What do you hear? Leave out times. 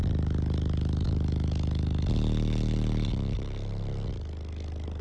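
A wall of nine Resilient Sounds Gold 10-inch car subwoofers, tuned to about 35 Hz, plays deep bass notes at very high power.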